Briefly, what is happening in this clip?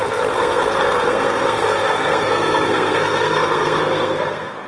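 Helicopter flying low past: turbine whine over a fast beat of rotor blades.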